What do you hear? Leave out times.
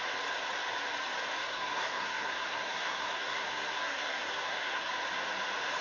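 Deckel FP3NC NC tool milling machine running under power: a steady whirring hiss with a couple of steady whining tones, unchanging throughout.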